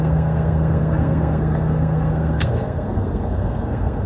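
Steady low hum of the car heard inside the cabin, which cuts off suddenly with a sharp click about two and a half seconds in, leaving a fainter rumble.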